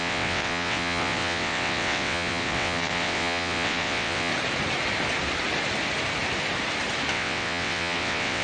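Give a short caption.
A hailstorm, hail and rain pelting down steadily onto a paved street and parked cars.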